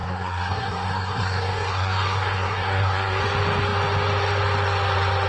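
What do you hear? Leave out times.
Case IH Puma tractor's diesel engine running steadily under load while pulling a disc harrow. The steady hum grows gradually louder as the tractor draws closer.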